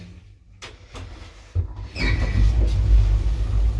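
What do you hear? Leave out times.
1960s Del Bo traction elevator in use.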